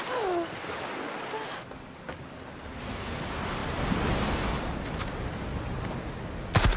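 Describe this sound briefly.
Rushing whitewater of a river in rapids.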